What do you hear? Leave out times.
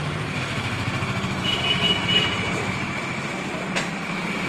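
Street traffic: a motor vehicle engine running close by, steady.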